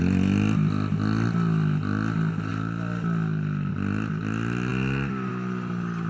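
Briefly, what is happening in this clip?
Small pit bike engine revved up and down over and over.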